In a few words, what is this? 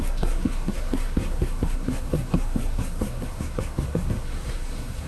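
pencil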